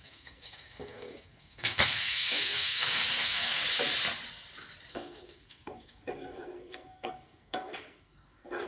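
Pressure cooker giving a whistle: a loud hiss of steam from its weight valve, lasting about two and a half seconds and starting some one and a half seconds in. It is the sign that the dal inside has come up to pressure. Before and after it, a wooden spatula scrapes and taps in a steel pan.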